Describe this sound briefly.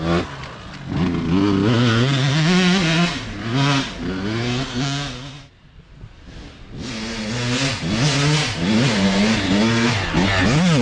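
Youth dirt bike engines revving and shifting as riders pass one after another, the pitch rising and falling with each throttle blip and gear change.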